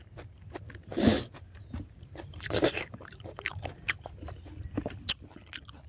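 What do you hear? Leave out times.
Close-up eating sounds: wet chewing and lip smacks, with fingers mixing rice and fried fish on a banana leaf. Many sharp clicks throughout.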